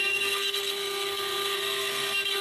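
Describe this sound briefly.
CNC flatbed cutter's router spindle milling through an acrylic sheet: a steady whine with small, irregular ticks as the bit cuts the plastic.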